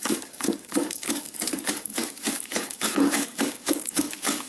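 Coiled-wire hand masher pounding and stirring margarine, sugar and eggs in a mixing bowl: a rhythmic run of soft knocks and scrapes, about three strokes a second, as the wire hits the bowl and the mixture.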